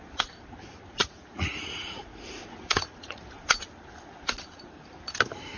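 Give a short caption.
A hammer striking rock over and over to chip a sample off a quartz vein.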